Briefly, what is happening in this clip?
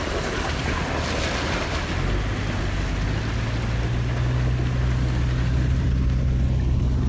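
Jeep Cherokee XJ engine running through a water crossing, with water rushing and splashing.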